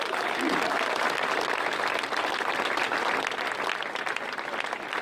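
Crowd applauding, dense at first and thinning out after about three and a half seconds.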